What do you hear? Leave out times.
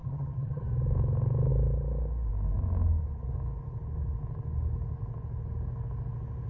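Side-by-side UTV engine running as it drives along a gravel trail, with a steady low rumble and a faint steady whine.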